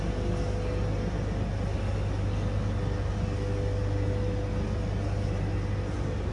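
Steady low rumble with a faint constant hum above it; no distinct events stand out.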